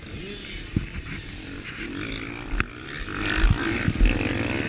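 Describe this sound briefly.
Dirt-bike engines running close by.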